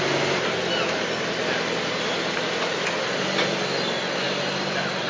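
Jaguar E-Pace engine running at low revs: a steady low hum under a hiss, with a couple of faint sharp clicks a little past halfway.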